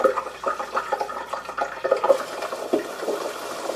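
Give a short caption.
French fries frying in a small countertop deep fryer: hot oil bubbling and crackling steadily.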